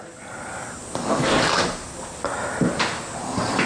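An interior door being handled and opened: a rustling swish about one and a half seconds in, then a few sharp clicks and knocks.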